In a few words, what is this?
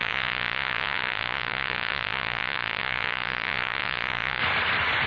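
audience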